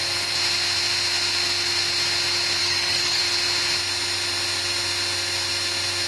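Cordless drill running steadily under load, a 3/32-inch bit boring an oil hole through the way of a metal planer's cast-iron base. It becomes a little quieter about three and a half seconds in.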